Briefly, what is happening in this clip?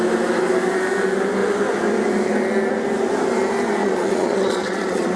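A pack of BriSCA F2 stock cars racing round the oval, their engines running together in a steady, loud drone.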